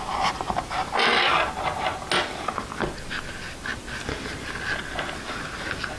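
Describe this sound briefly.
Hands handling a leather notebook cover and its elastic cord.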